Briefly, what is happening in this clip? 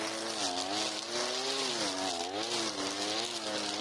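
Alpina Star 55DP two-stroke petrol brushcutter running at high revs, its pitch wavering up and down as the 3 mm square nylon line cuts through thick grass, with a steady high hiss.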